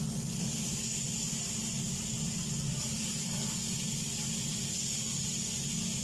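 Chicken skewers sizzling on a hot flat griddle: a steady hiss over a low hum.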